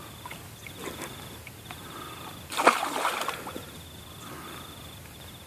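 A small fish on a fishing line splashing into the water and thrashing at the surface, a brief splash about two and a half seconds in that is the loudest sound. Around it, faint scattered water sounds and a faint high insect trill that repeats in short pulses.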